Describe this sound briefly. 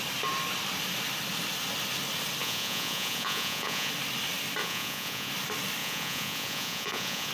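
Beef slices, red onion and garlic sizzling steadily in oil and soy sauce in a frying pan, stirred with a wooden spatula that clicks and knocks against the pan at irregular moments.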